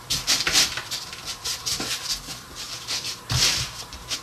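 Hands pressing and rubbing small pieces of soft dough together on a mat: a few soft brushing, rubbing strokes, the clearest about three and a half seconds in.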